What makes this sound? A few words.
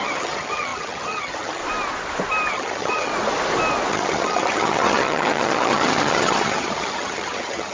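ocean waves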